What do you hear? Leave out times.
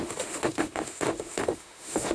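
Repeated hockey shots taken with an Easton Stealth RS composite stick: bursts of sharp cracks and clatter as the blade strikes the ice and puck.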